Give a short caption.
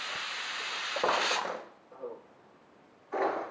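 Stovetop pressure cooker whistle venting steam.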